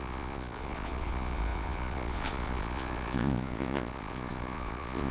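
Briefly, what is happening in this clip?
XCMG wheel loader's diesel engine running as it tips a bucket of earth into a dump truck's steel bed.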